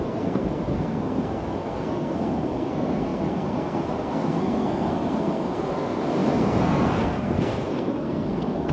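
Ocean surf and whitewater foam rushing around a kayak's bow, with wind buffeting the microphone. The wash swells louder about six and a half seconds in.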